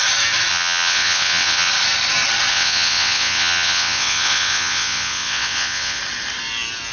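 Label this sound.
electric trimmer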